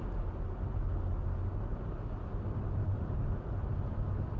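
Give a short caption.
Steady road noise of a car driving on a rain-wet road, heard from inside the cabin.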